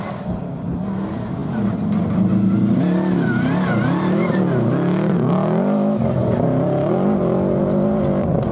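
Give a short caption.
Rally cars driven hard one after another on loose gravel, among them a Subaru Impreza. The engines rev up and fall back again and again through gear changes, with gravel noise from the tyres.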